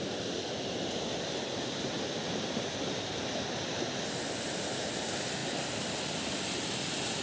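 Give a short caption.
Muddy floodwater rushing over a rocky road and down a channel, a loud, steady, unbroken noise.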